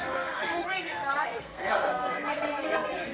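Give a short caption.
Several people talking at once in a crowded room: overlapping conversation and chatter.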